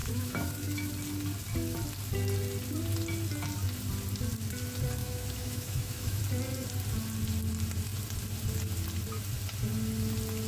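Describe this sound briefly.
Minced meat, onions and yellow split peas sizzling as they fry in oil in a nonstick pan, with a spatula stirring and scraping through them, making scattered clicks against the pan.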